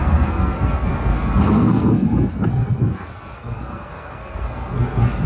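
PATCO Speedline rapid-transit car running through a subway tunnel, heard from inside the front of the car: a steady low rumble of wheels on rail. The rumble drops in level about two and a half seconds in.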